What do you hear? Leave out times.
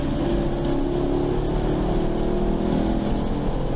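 Car engine heard from inside the cabin at speed on a race track, its pitch climbing under acceleration and dropping back several times as the car shifts and slows for corners, over steady wind and road noise.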